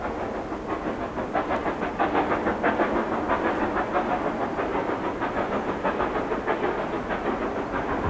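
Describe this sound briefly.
LNER B12 steam locomotive 8572 working hard uphill out of sight, its rapid exhaust beats echoing in the distance.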